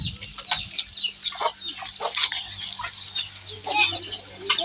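Chickens clucking, with many short high chirps scattered throughout and a few sharp clinks of spoons on plates, over a faint low steady hum.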